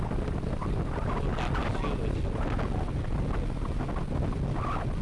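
Heavy wind noise buffeting the microphone of a motorcycle riding at speed, with the TVS Apache 160's single-cylinder engine running underneath.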